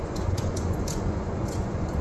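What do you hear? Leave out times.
A wood fire in a fireplace grate crackling, with faint irregular ticks and small pops over a low steady hiss.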